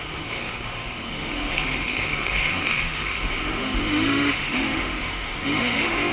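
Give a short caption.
Dirt bike engine revving up and down as it accelerates and shifts along a dirt track, heard close from the bike with low wind rumble on the microphone.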